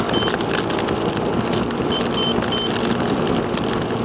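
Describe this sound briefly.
Engine of the vehicle carrying the drive recorder running in city traffic, its pitch rising and falling with speed, under steady road and wind noise.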